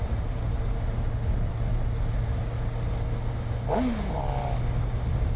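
Wind rushing over the helmet-mounted camera with the steady drone of a 2012 Suzuki GSX-R 750's inline-four engine cruising at motorway speed. About four seconds in, a short pitched sound swoops up and falls away.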